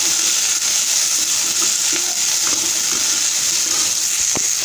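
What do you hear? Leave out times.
Vegetables frying in a hot pan.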